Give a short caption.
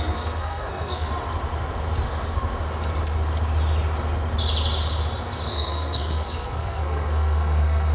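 Woodland birdsong: several birds singing short phrases now and then.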